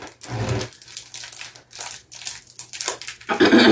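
Foil wrapper of a Pokémon card booster pack rustling in short bursts as it is gripped and pulled at to open it, with one louder burst about three and a half seconds in.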